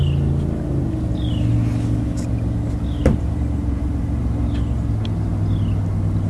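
A low, steady engine drone that cuts off suddenly near the end. Over it come short high falling chirps every second or so, and a single sharp knock about three seconds in.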